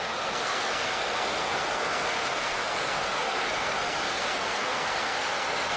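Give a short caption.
English Electric Lightning's Rolls-Royce Avon turbojet running at high power with reheat lit on the upper engine: a loud, steady jet noise.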